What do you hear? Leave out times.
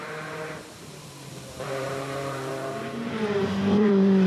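Volkswagen Lupo slalom race car's engine revving hard.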